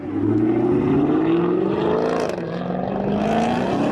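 Car engine accelerating hard: its pitch rises steadily, drops at a gear change about two and a half seconds in, then climbs again through the next gear.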